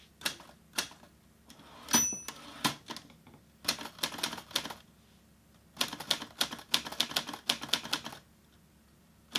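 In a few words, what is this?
typewriter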